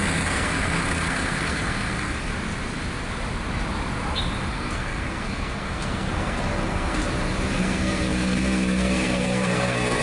In the library next to the sidewalk, Sony PCM D50 + Soundman OKM II
12 August 2013, ~13:00